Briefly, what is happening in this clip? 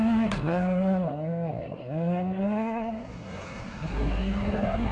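Ford Fiesta RRC rally car's engine revving hard and repeatedly, its pitch climbing under acceleration and dropping sharply at each gear change or lift, with tyres squealing as the car slides through corners.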